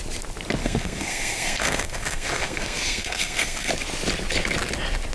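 Handling noises from an UPPAbaby Mesa infant car seat base and a vehicle seat belt being pressed down and pulled tight: rustling with a few scattered sharp clicks and creaks.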